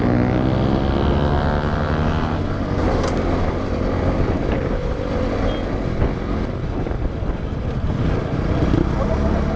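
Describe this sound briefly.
Motorcycle engine running on the road, its pitch rising and falling several times as the rider accelerates and shifts gears, over a steady low wind rumble on the helmet-mounted microphone.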